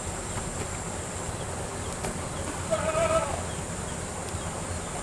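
A single short, wavering animal bleat about two and a half seconds in, over a faint steady outdoor background hiss.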